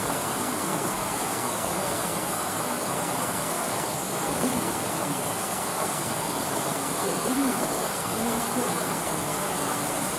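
Steady outdoor rushing noise with faint, distant voices coming through now and then.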